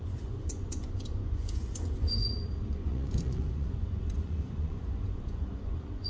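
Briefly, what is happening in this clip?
Light handling noise of small-scale bench work on a phone: a few sharp clicks and taps over a low rumble.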